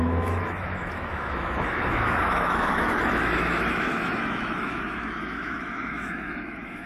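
A car passing by on the road: tyre and engine noise swells to a peak about two and a half seconds in and then fades away.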